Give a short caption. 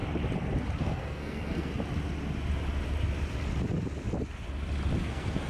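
Wind buffeting the microphone over the steady rush and splash of water along the hull of a sail-rigged kayak moving under sail.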